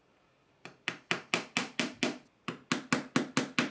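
Small hammer tapping thin nails into a plywood board: quick, light, evenly spaced blows about five a second, starting about a second in, in two runs with a short break between.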